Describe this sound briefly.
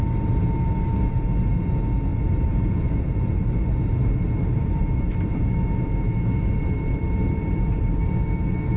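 Airbus A320 jet engines running at taxi power, heard from inside the passenger cabin: a steady rumble with a steady high whine over it.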